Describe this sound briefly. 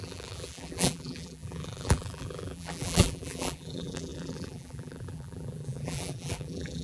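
Tortoiseshell Maine Coon cat purring steadily with a low hum.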